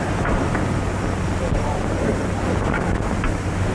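Low background hiss and hum of an old optical film soundtrack, with a few faint scattered clicks.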